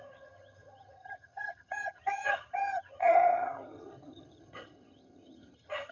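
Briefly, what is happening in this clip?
A tan village dog barking and yelping in a run of separate calls.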